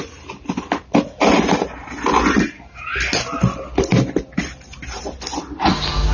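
Packing tape being peeled and torn off a cardboard box, with crackling and rustling of the cardboard as the flaps are pulled open near the end, over a low rumble.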